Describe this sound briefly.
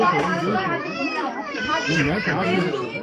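Several people talking over one another at once, a confused hubbub of voices with no single clear speaker.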